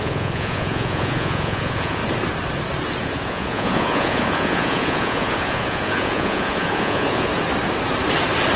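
Fast, turbulent water rushing through a concrete dam outflow channel, a steady noisy rush. A few brief crisp sounds lie over it, the longest near the end.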